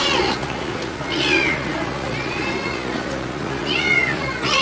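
Kitten meowing about five times in a row: high-pitched calls that mostly fall in pitch, with one longer, arched meow near the middle.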